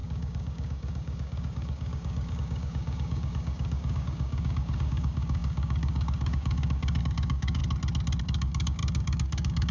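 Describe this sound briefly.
2006 Harley-Davidson Electra Glide's V-twin running through Shark Road 4-inch slip-on mufflers.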